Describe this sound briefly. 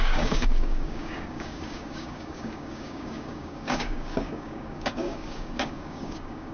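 Large cardboard shipping box being handled on a tabletop.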